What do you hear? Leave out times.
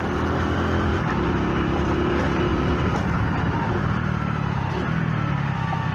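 Small commuter motorcycle's engine running under way.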